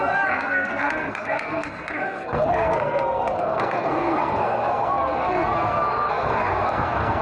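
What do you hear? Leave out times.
MMA fight crowd shouting and cheering, many voices yelling over one another, with scattered sharp clicks.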